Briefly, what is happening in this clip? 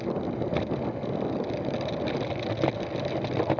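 Cyclocross bike being ridden over rough ground.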